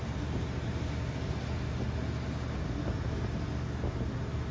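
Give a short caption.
Tour boat's engines running steadily underway: a constant low drone under an even rushing noise of water and air.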